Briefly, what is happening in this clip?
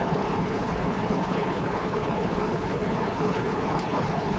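Steady mechanical whir with a faint hum.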